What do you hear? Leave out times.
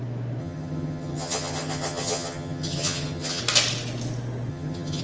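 A drinking glass used as a dough cutter, pressed and twisted through soft rolled sugar dough onto parchment paper on a wooden board: scraping and paper crinkling.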